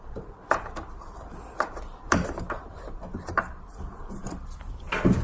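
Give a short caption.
Hand work with a screwdriver on a dryer's drive-motor mounting: scattered clicks and knocks of tool, metal and plastic.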